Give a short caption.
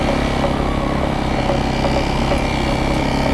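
A KTM enduro dirt bike's engine running steadily as it rides along a dirt track, heard from the rider's helmet camera.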